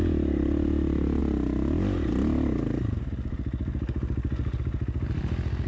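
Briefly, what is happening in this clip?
2019 KTM 450 dirt bike's single-cylinder four-stroke engine running at trail speed.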